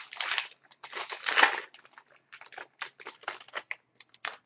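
A hockey card pack wrapper being torn open and crinkled by hand: irregular crackling rustles, loudest about one and a half seconds in, stopping near the end.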